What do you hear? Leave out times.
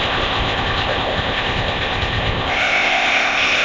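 Canadian Pacific Christmas train passing close by at a crossing: a loud, steady rumble of the diesel locomotive and rolling railcars.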